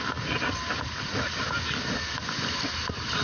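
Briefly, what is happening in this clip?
Shallow creek water splashing and sloshing as people wade through it, with scattered voices.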